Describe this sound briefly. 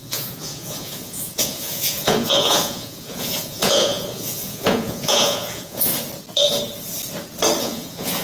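Stainless steel bowl knocking and clinking on the counter as food is worked in it by hand.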